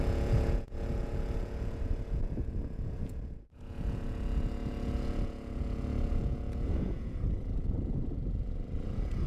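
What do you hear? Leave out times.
A steady engine or motor hum with a low rumble underneath.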